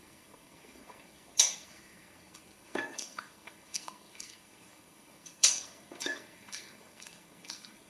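Close-miked eating: a person chewing a mouthful of rice and curry, with about four sharp clicks and smaller ticks spread through.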